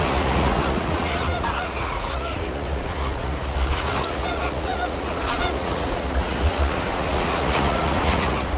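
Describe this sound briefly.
A flock of greater flamingos honking continuously, many short goose-like calls overlapping, faint over a low rumble of wind and surf.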